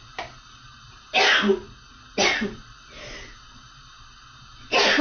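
A woman coughing: three separate loud coughs, one and a half seconds in, a second later, and again near the end.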